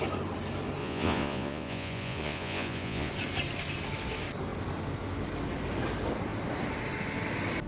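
Long-reach demolition excavator tearing down a concrete apartment block: continuous rumbling clatter of concrete breaking away and rubble falling. The sound cuts off just before the end.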